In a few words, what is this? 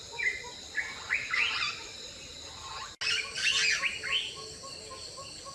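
birds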